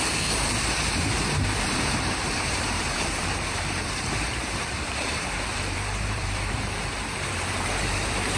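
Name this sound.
ocean waves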